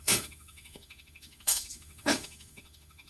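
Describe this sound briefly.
Hand tools working copper electrical wire: a handful of sharp, irregularly spaced clicks and snaps as the switch's wires are trimmed and the tools are handled.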